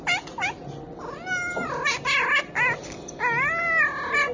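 A domestic cat meowing over and over: two short chirping calls at first, then a string of longer, drawn-out meows.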